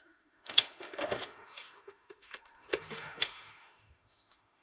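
Metal clicks and clacks of a motorcycle's fuel-tank cap being shut and locked with its key, about half a dozen sharp clicks over the first three and a half seconds with handling rustle between them.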